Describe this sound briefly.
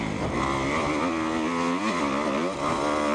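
Dirt bike engine pulling the bike along, its pitch rising and falling again and again as the rider rolls on and off the throttle, heard from a helmet-mounted camera.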